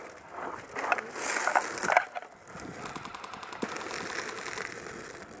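Close rustling and scraping of a player's gear and movement against cover, with a cluster of sharp knocks and clatters about one to two seconds in, then steadier rustling.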